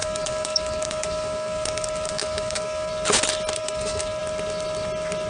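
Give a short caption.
Scattered small clicks and taps from a circuit board and soldering iron being handled on a cutting mat.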